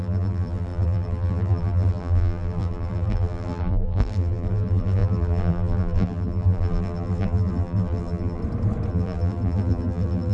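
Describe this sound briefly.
Wind buffeting the microphone and tyre rumble from an e-bike riding along a paved road, a steady low rumble throughout.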